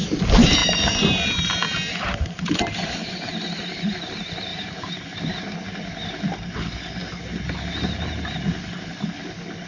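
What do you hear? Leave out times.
A fishing cast: a click.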